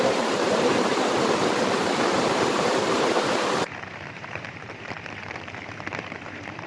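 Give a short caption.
Rushing floodwater: an even, loud noise of fast-flowing water.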